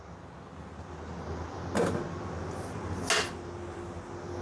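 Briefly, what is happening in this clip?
Kitchen knife chopping through a peeled melon and knocking onto a plastic cutting board.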